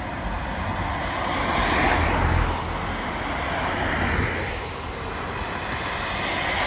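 Road traffic: cars passing by, the rushing tyre and engine noise swelling and fading as each one goes past.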